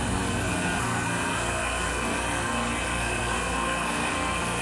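Supermarket refrigeration rack's compressors running: a loud, steady machinery drone with a low hum and a faint high whine.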